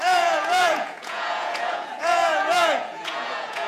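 A rally crowd chanting in unison: a two-syllable shout repeated about every two seconds, with clapping between the shouts.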